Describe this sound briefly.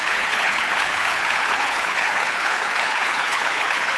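Audience applauding.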